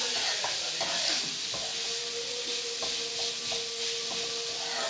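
A spoon stirring cooked beans and grated coconut in a small kadai, scraping and knocking against the pan over a light sizzle, with a sharp knock right at the start. A faint steady hum comes in about two seconds in.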